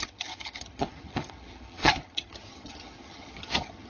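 Cardboard box of a CPU cooler being handled and opened by hand: a run of irregular taps, scrapes and rustles of cardboard, the sharpest about two seconds in.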